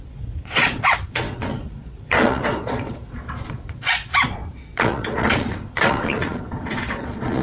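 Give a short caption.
Pet budgerigars chattering with squeaky chirps in short spells, mixed with many sharp clicks and taps of a beak on the wire cage top and toys.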